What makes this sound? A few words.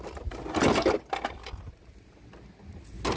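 scrap metal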